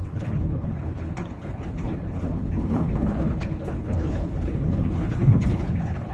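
Small caster wheels of a wheeled lectern rolling across a hard floor: a steady low rumble with many small clicks and rattles.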